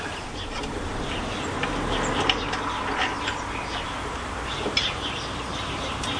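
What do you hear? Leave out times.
Metal clinks and clicks from hand tools on a lawnmower's blade: a socket wrench working the blade bolt and the steel blade being handled.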